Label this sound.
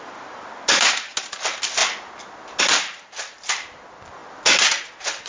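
airsoft shotgun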